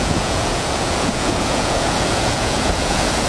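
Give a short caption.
Heavy ocean surf breaking and churning white water over a rocky shore, a continuous loud rush of water with wind buffeting the microphone.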